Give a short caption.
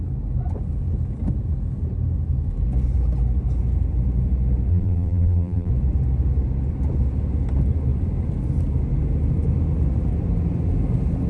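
Steady low rumble of a car driving on a wet road, engine and tyre noise heard from inside the cabin.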